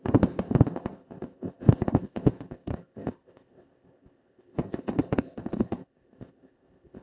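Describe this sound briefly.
A woman's voice speaking loudly in short phrases with pauses, harshly distorted and crackling as if overloading the microphone.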